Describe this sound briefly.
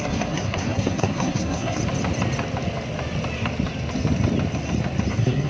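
Bobcat E45 mini excavator's diesel engine running steadily under working load as it digs with its boom and bucket, the rumble rising and falling slightly.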